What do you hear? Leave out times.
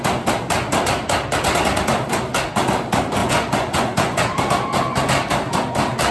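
Metal trash cans and a snare drum struck with drumsticks by three drummers in a fast, dense rhythm of sharp metallic hits.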